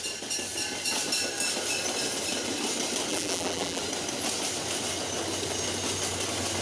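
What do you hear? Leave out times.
MBTA push-pull commuter train passing at speed: the cab car and coaches clatter over the rail joints, getting louder as they approach.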